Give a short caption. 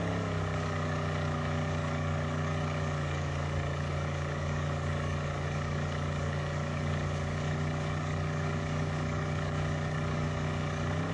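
Boat engine heard through its transom exhaust over rushing wake water: it idles low.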